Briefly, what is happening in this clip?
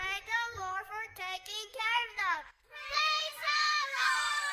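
A group of young children singing in high voices.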